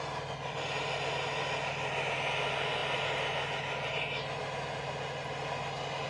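Bumpboxx Retro Pager speaker playing untuned FM radio static, a steady loud hiss that cuts off suddenly near the end. It switched to radio because it will not read the 64 GB memory card.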